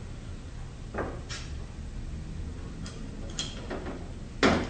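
A few light clicks and clinks of small parts being handled as the retaining plate is lifted off a 42RLE transmission valve body and its valves are taken out, the loudest about four and a half seconds in.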